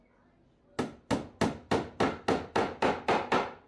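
Hammer driving a nail into wood, about ten quick blows roughly three a second, starting about a second in.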